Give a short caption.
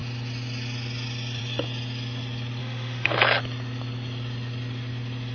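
Battery-powered TOMY toy train's small electric motor whirring steadily as it runs around plastic track.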